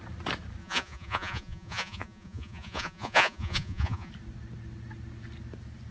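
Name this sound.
footsteps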